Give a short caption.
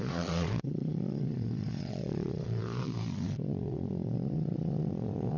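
170cc pit bike engines running and revving off-road, the pitch rising and falling with the throttle, with a few abrupt cuts in the sound.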